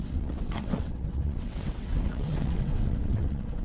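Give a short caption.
Wind on the microphone aboard a small fishing skiff: a steady low rumble.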